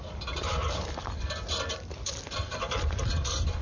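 Footsteps crunching and brushing through dry weeds and brittle brush: irregular crackles and snaps over a steady low rumble on the microphone.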